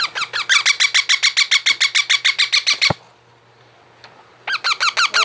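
Baby ringneck parakeet squawking in a fast, rapid-fire series of loud calls, about eight a second, for about three and a half seconds. A second short run starts about four and a half seconds in.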